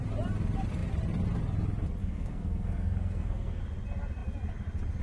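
Auto-rickshaw engine running with a steady low drone, heard from inside the passenger cabin as it drives along a rough unpaved road.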